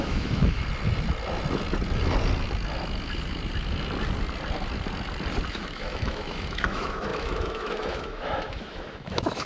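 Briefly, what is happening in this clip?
Wind buffeting the camera microphone over the rumble and rattle of an Orbea Rallon enduro mountain bike rolling along a rough grassy track.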